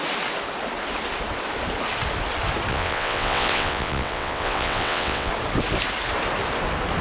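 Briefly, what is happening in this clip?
Shallow river water rushing over rocks in a narrow canyon, a steady loud wash.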